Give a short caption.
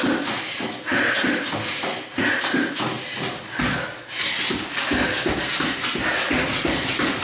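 Rapid, rhythmic footfalls of sneakers landing on an exercise mat during running in place with high knees and hops, with a person's voice heard now and then.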